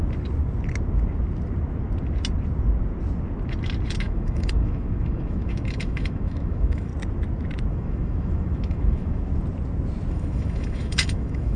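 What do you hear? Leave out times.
A ginger cat crunching dry kibble from a stainless steel tray, with irregular sharp crunches over a steady low background rumble.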